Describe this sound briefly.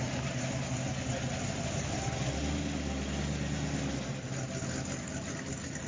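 Hot rod's engine running at low revs as the car moves off slowly.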